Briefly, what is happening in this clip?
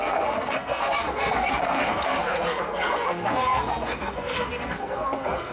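A large flock of domestic hens clucking and calling continuously, many voices overlapping, with scattered short clicks among them.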